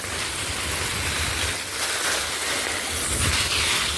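Garden hose spraying water onto lemon tree leaves and the soil beneath: a steady, rain-like hiss of spray.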